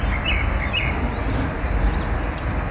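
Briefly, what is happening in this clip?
Soft, steady sizzle of spice masala frying in oil in a pan.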